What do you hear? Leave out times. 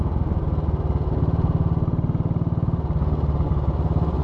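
Motorcycle engine running steadily while being ridden, heard close up from the handlebars, with a low, even exhaust beat; the engine note shifts a few times along the way.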